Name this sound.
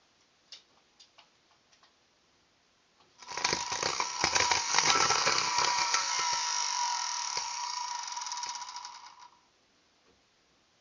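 electric motor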